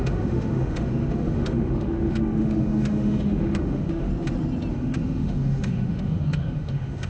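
Car engine and road noise heard inside the cabin, easing off as the car slows for a turn, with the turn-signal indicator ticking steadily about three times every two seconds.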